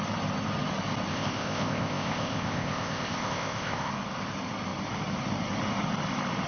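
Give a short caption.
Bell 407 helicopter running on the ground: its turboshaft engine and turning rotor make a loud, steady noise with a thin high tone over it.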